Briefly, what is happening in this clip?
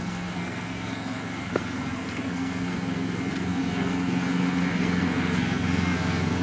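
An engine running with a steady low hum that grows slowly louder.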